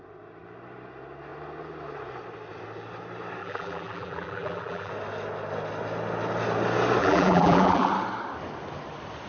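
Mercedes-Benz E-Class All-Terrain estate driving up and passing close by: its engine note and the hiss of its tyres on the wet road build steadily to a peak near the end, then fall away quickly.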